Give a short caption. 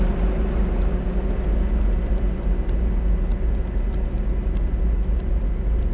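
Steady, low rumbling noise, heaviest in the bass.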